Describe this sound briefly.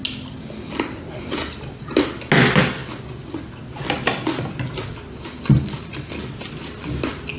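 Close-up eating sounds: chewing crunchy unripe mango and handling things on a tiled table, with a few sharp knocks.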